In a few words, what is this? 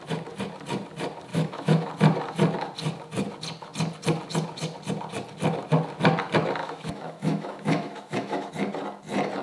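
spokeshave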